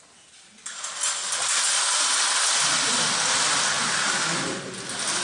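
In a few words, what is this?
applause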